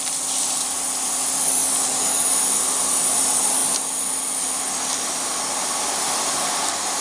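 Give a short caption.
Loud, steady machinery noise: a constant hum under a whirring hiss.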